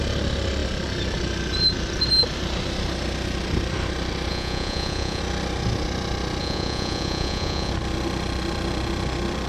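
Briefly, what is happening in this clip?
Car engine idling steadily, heard from inside the cabin.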